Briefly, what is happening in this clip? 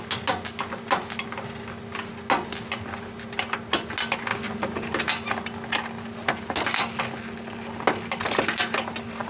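Plastic oven control knobs being levered off their spindles with a flat-blade screwdriver and set down on a glass hob: a long run of small, irregular clicks and clacks.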